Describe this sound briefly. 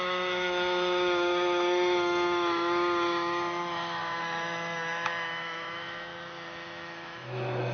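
O.S. 30 two-stroke glow engine of a model airplane running at high throttle, a buzzing whine.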